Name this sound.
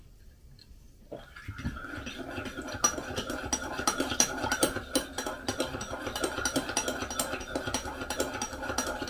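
spoon stirring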